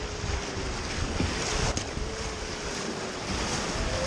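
Whitewater rapids rushing and splashing against the side of a wooden river boat, with wind buffeting the microphone. The splashing grows heavier near the end.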